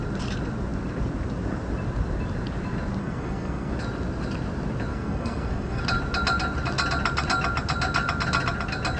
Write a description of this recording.
Hungary, Balaton Lake, port, wind